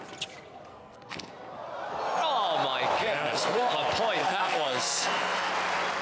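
Tennis ball struck and bouncing, a few sharp hits in the first second and a half. Then a stadium crowd breaks into loud cheering and shouting from about two seconds in and keeps it up.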